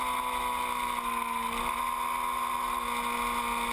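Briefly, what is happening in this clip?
2008 Yamaha R6's inline-four engine running hard on track, its pitch swinging down and back up several times as the throttle closes and opens through the corners.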